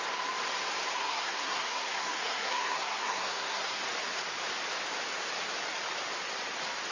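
Arena crowd applauding steadily, the clapping slowly fading.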